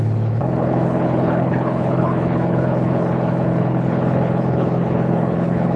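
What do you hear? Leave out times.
Engine and propeller of a light single-engine airplane running at high power on the takeoff roll, a steady drone heard from the cockpit.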